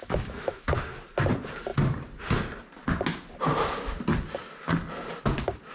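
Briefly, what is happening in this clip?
Footsteps over a rocky, gravelly cave floor.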